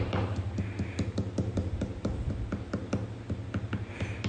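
A flat stone tapping and pressing down on fresh ginger against a countertop, crushing it: a quick, irregular run of sharp clicks and knocks, several a second, over a low steady hum.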